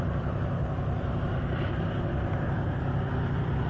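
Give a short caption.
Steady low engine rumble, an idling motor running without change.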